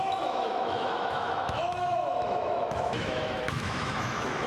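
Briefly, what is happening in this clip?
Basketballs bouncing on a hardwood gym court, with many sharp knocks through the stretch, over background chatter in the hall.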